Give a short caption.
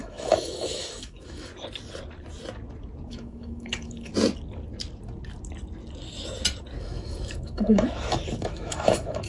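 Eating sounds from a plate of Korean spicy ramen noodles: chewing and slurping.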